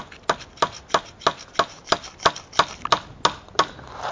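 The butt of an axe hammering a nail into wood: a steady run of sharp strikes, about three a second, stopping shortly before the end.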